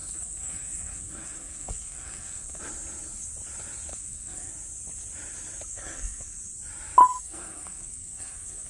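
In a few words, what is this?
footsteps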